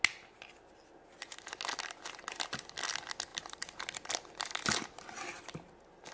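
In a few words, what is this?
plastic packaging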